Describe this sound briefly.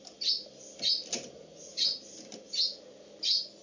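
A bird chirping over and over.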